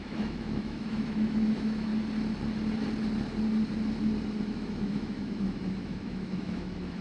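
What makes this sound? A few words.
aircraft engine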